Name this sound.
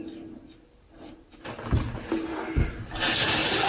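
water tap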